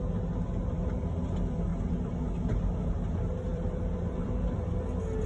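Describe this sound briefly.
Bobcat T590 compact track loader's diesel engine running steadily under load while its Brush Cat rotary mower cuts through overgrown brush. A steady hum sits over the low engine rumble.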